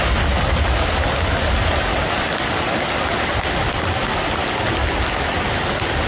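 Steady rain with scattered drops ticking sharply close by, over a low, uneven rumble.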